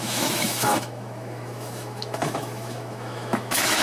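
A cardboard shoebox lid is lifted off with a short scrape, followed by a couple of light knocks. Near the end, tissue paper inside the box starts to rustle and crinkle loudly as it is pulled open.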